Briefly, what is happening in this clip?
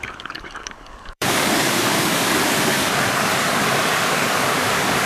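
Rocky mountain stream running over boulders.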